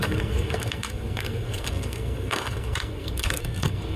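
Stiff dried aku (skipjack tuna) strips being handled and dropped into a plastic tub: scattered sharp clicks and clacks at irregular intervals, the loudest in the second half, over a steady low rumble.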